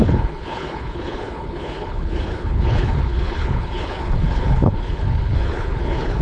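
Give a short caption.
Wind rushing over the camera microphone of a time-trial bicycle ridden on asphalt, mixed with tyre noise on the road, with a faint steady whine underneath.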